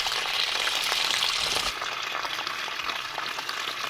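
Steady hiss of water running from an open hose, a little quieter after a cut about two seconds in.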